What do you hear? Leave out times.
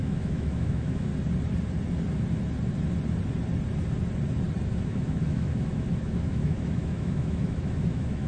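Steady low rumbling noise with no distinct events and no change in level.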